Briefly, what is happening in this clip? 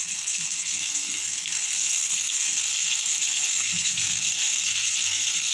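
Masala-coated fish steaks shallow-frying in oil in a frying pan.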